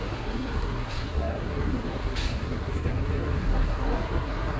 cologne, venloerstrasse, biosupermarkt, morgens - koeln, venloerstr, biosupermarkt, morgens, gespräch
soundmap: köln/ nrw
an der bäckereitheke, kaffeezubereitung, kassiererin, einkaufswagen, kundengespräch im hintergrund strassenverkehr
project: social ambiences/ listen to the people - in & outdoor nearfield recordings